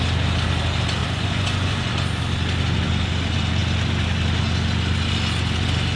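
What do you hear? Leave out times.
Rail web grinder running steadily: its small petrol engine drives a grinding wheel against the steel rail web, cleaning it for flash-butt welding.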